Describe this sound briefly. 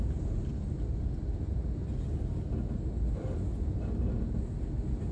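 Steady low rumble of an Amtrak passenger train rolling across a steel truss railroad bridge, heard from inside the coach, with a couple of brief clicks.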